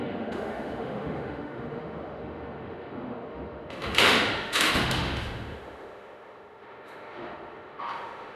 Südviertel, Essen, Deutschland - essen, museum folkwang, entry, double door
Im Eingangsbereich des Museums Folkwang. Der Klang zweier großer Doppeltüren aus Glas und Metall beim Öffnen und Schliessen durch die Besucher.
At the entry of the museum Folkwang. The sound of two double doors out of glas and metal. The sound of the opening and closing by the museum visitors.
Projekt - Stadtklang//: Hörorte - topographic field recordings and social ambiences
Essen, Germany, April 2014